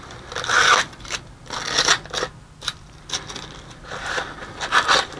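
Handling noise: a series of about six scraping, rustling strokes, irregularly spaced, the loudest about a second in.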